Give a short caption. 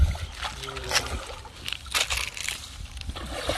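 Shallow muddy pond water sloshing and splashing as a person wades through it and reaches down into it with his hands, in a string of irregular splashes.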